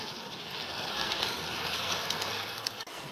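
Ground spinner firework (chakri) hissing steadily as it whirls and throws sparks.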